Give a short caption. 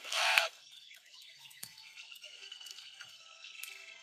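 House crows calling while feeding.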